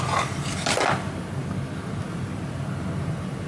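Small cardboard soap box being opened by hand and the bar taken out: a faint rustle of card, then one short, sharp cardboard sound a little over half a second in.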